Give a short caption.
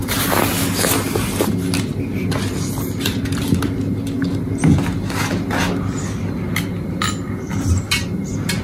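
Scattered light clicks and taps of dogs' claws on wooden furniture and floorboards.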